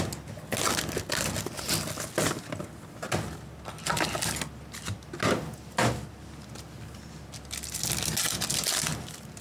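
Plastic wrapping and foil trading-card packs crinkling and tearing by hand as a Panini Select basketball box is opened and its packs pulled and torn open, in irregular short bursts with a sharp tear about five and a half seconds in and a longer stretch of crinkling near the end.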